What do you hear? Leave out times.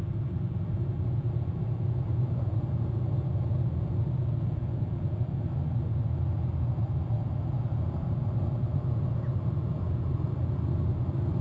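Steady low rumble of background noise, even and unbroken, with no distinct calls or knocks standing out.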